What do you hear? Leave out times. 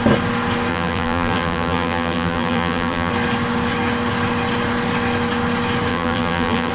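A steady mechanical hum with a constant pitched drone.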